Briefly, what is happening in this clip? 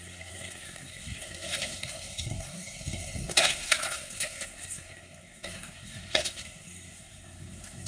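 Mini excavator's diesel engine running steadily while the machine swings and works its arm, with scattered sharp knocks and rattles throughout.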